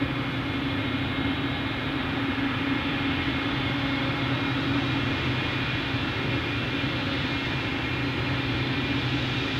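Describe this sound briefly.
Boeing 777-300ER's two GE90-115B turbofan engines running at low power as the jet taxis to line up: a steady jet whine over a low rumble.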